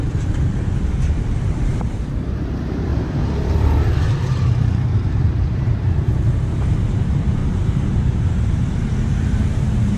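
Road traffic on a city street: cars and motorcycles driving past with a steady low rumble, swelling briefly about three and a half seconds in as a vehicle goes by close.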